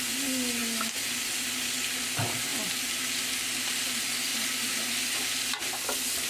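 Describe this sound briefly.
Sliced bell peppers, broccoli and onions sizzling in sesame oil in a large metal pot, stirred and tossed with a wooden spatula, with scattered short scrapes and clicks of the spatula against the pot over a steady frying hiss.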